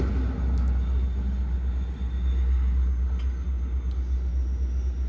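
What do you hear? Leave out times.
Long Island Rail Road DM30AC dual-mode diesel locomotive pulling away with its train: a steady, deep rumble.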